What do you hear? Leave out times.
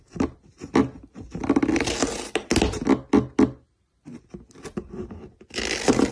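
A cat biting and chewing the edge of a cardboard box: irregular runs of crunching and tearing cardboard.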